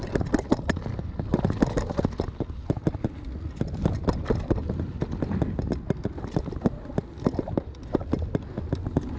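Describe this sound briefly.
Mountain bike descending a dirt bike-park trail at speed: a continuous dense clatter of tyres on packed dirt and loose gravel, with the chain and bike rattling over bumps, and wind rumbling on the camera microphone.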